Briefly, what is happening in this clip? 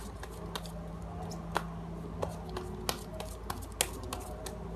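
A deck of oracle cards being shuffled and handled by hand, with sharp card snaps and clicks at irregular intervals over a steady low background hum.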